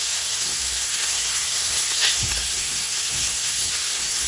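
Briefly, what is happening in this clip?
Steaks sizzling as they sear in a hot nonstick frying pan, with a steady hiss.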